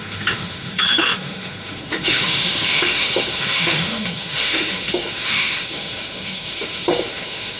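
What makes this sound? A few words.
stirring wok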